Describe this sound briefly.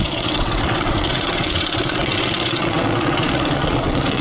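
Diesel locomotive's engine working as it hauls a train of coaches towards and past the listener. The coaches' wheels rattle over the rails as they go by.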